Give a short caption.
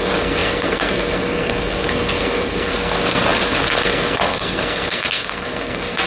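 Bubble wrap and plastic packaging crinkling and crackling in irregular bursts as a small watch is unwrapped by hand.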